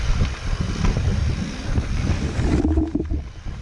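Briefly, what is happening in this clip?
Wind buffeting the rider's camera microphone, mixed with the rumble and rattle of a mountain bike rolling fast over a rocky forest trail.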